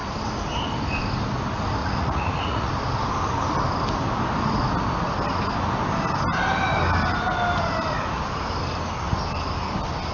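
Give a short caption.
An insect chirping in a steady train of evenly repeated high pulses.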